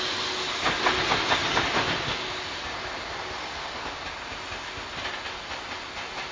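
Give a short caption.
EF81 electric locomotive running light and moving away.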